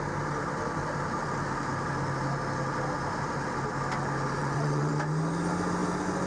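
Diesel engines of a crawler dozer and a loaded Peterbilt log truck running hard together as the dozer starts to tow the stuck truck out of the mud; the engine pitch rises about five seconds in as they pull.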